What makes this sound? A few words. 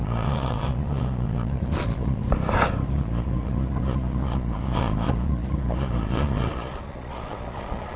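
motorcycle engine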